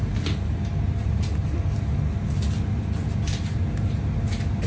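Oil heating in an earthenware pot over a gas stove: a steady low rumble with a few faint crackles, roughly one a second.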